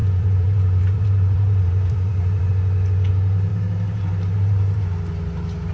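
Steady low mechanical hum of a running motor, with a faint higher tone above it; about four seconds in it turns rougher and a little quieter.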